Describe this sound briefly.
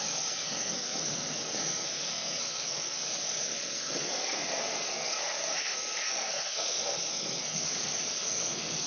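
Pressure washer jet spraying water onto an alloy wheel and tyre, rinsing it: a loud, steady hiss with a faint steady whine underneath.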